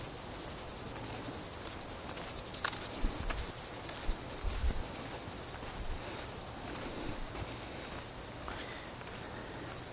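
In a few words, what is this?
insect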